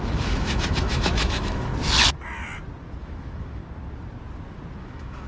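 Crows giving harsh, rapidly pulsed calls over a steady low rumble, stopping abruptly about two seconds in; a quieter low rumble remains after.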